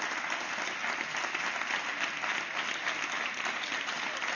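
Audience applauding steadily in an auditorium, many hands clapping at once.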